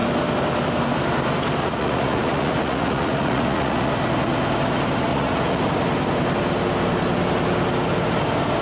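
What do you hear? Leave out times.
Steady, loud drone of a ship's engine-room machinery.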